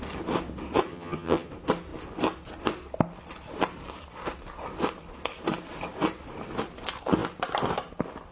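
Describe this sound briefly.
Ice crunching close to the microphone.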